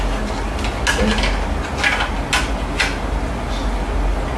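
Light plastic clicks and taps at irregular intervals, about one or two a second, as a magnetic LEGO maze is played: a magnet-steered piece knocking against the LEGO brick walls while the board is handled.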